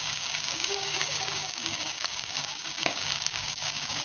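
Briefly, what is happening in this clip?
Mackerel frying without oil in a stainless steel pan, sizzling steadily with small crackling pops.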